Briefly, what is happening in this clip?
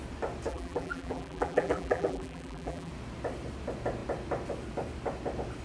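Pen or stylus tapping and knocking against an interactive whiteboard's surface as letters are written.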